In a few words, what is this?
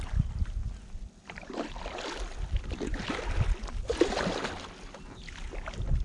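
kayak paddle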